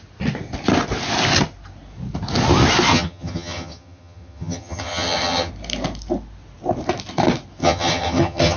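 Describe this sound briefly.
Scissors cutting through brown packing tape on a cardboard box: tape tearing and blades scraping on cardboard, in many short irregular bursts with sharp clicks.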